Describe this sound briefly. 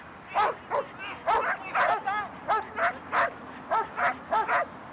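A dog barking in short, high-pitched yips, a dozen or more in quick runs, during protection bite-work with a decoy.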